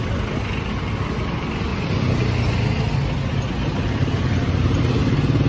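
Street traffic, with a motorcycle-sidecar tricycle's small engine growing steadily louder from about one and a half seconds in as it comes up close alongside.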